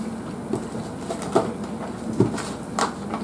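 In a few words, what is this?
fork and tray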